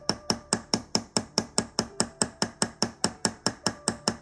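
Rapid, even light hammer taps, about five a second, driving the roller table onto a new balance staff of a pocket watch.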